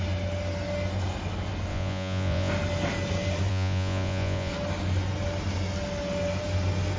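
High-reach demolition excavator running: a steady low engine and hydraulic drone with a thin whine that comes and goes over it.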